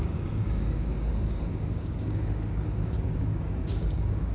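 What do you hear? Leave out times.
A large engine running steadily nearby, a low even hum, with a few footsteps crunching on gravel.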